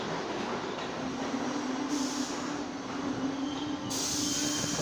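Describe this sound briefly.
New York City subway train pulling into the station and slowing to a stop.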